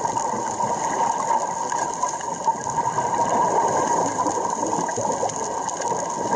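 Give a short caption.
Underwater reef ambience: a steady, dense crackling with a constant high tone running under it.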